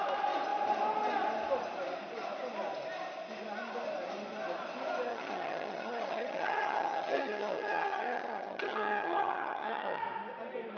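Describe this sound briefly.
Handball match sound in a sports hall: players' and spectators' voices calling out, with the ball bouncing on the court and short knocks throughout.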